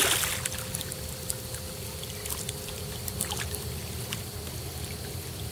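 Water around a kayak in a shallow marsh creek: a short splash just after the start, then faint scattered drips and small ticks over a low steady rumble.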